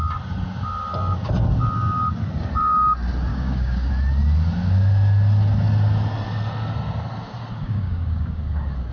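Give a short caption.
Cat 950H wheel loader's diesel engine revving up and down as it pushes and lifts snow.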